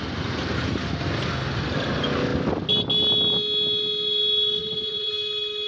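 Scooter engine and traffic noise while riding. About two and a half seconds in, a vehicle horn starts and is held steadily for about four seconds, then cuts off suddenly.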